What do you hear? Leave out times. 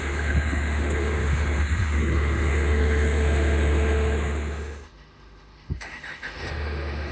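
Takeuchi TB290 excavator's diesel engine running steadily.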